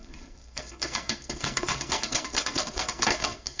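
A deck of tarot cards being shuffled by hand: a rapid run of papery card clicks, about ten a second, from about a second in until shortly before the end.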